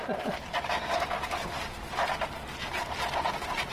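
Three-week-old Boston terrier puppies nursing from their mother. A few short pitched whimpers come in the first half second, followed by faint, steady suckling and jostling noises.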